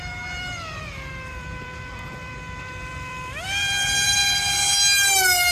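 Whine of a small RC F-22 model jet in flight. Its pitch sags slightly and holds, then rises sharply and grows louder about three and a half seconds in as the throttle is opened, and dips a little near the end.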